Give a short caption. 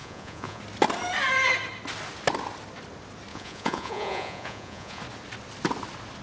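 Tennis rally on clay.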